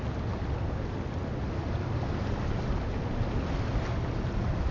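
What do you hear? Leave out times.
Boat engine running under a steady wash of water and wind noise.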